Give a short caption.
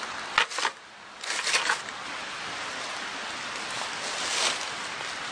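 Rustling and handling of a backpack, clothing and dry grass, with scattered sharp clicks and knocks.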